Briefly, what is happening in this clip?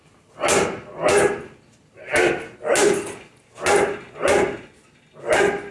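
Boxing gloves striking a hanging heavy bag in quick pairs of punches, one-two combinations.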